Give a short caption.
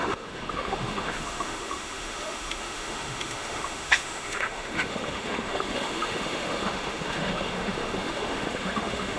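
Underwater sound through a diving camera.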